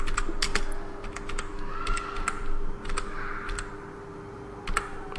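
Typing on a computer keyboard: a quick, irregular run of key clicks as a word is typed, easing off briefly about three and a half seconds in.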